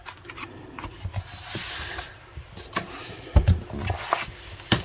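Paperback coloring book handled on a wooden desk: a soft paper swish as the book is closed, then a few light knocks and taps as it is set down and straightened.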